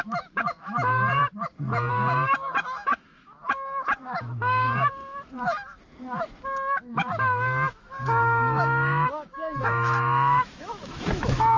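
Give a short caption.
A flock of Canada geese honking and clucking overhead in quick, near-continuous calls, with a few longer drawn-out honks.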